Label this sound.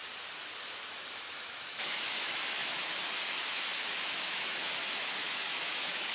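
waterfall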